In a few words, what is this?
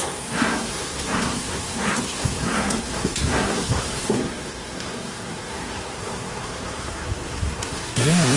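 bee smoker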